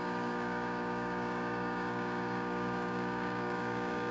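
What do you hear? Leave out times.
Espresso machine's pump humming steadily while it pulls a double espresso shot into two glasses.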